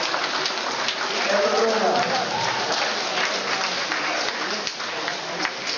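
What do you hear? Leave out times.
Hall full of people applauding steadily, with voices calling out over the clapping.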